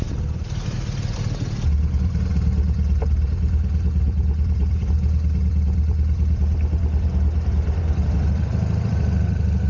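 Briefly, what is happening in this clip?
Touring motorcycle's engine running while the bike slows to a stop, with rising and falling pitch as it is throttled and decelerated.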